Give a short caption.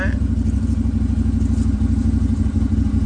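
Side-by-side utility vehicle's engine running as it drives, its pitch rising and falling with the throttle, heard from inside the open cab.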